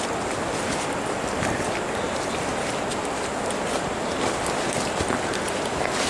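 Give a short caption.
Footsteps on a rocky, leaf-littered forest trail, with irregular crunches and clicks over a faint steady rush of river water.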